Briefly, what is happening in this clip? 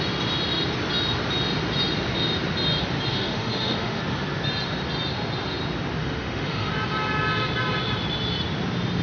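Busy city street traffic of motorbikes and cars running steadily, with vehicle horns tooting several times.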